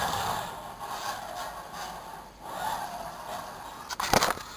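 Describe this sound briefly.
Toy remote-control car's small electric motor whirring in spurts as it drives across carpet.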